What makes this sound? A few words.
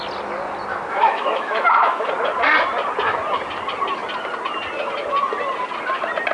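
stork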